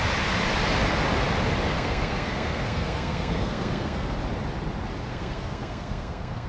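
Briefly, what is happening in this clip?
Ocean surf breaking and washing up a sandy beach, swelling and fading in slow surges, with wind rumbling on the microphone.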